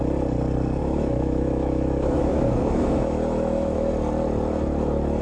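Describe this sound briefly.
Yamaha Serow 250's air-cooled single-cylinder engine running steadily as the motorcycle rides the dirt course.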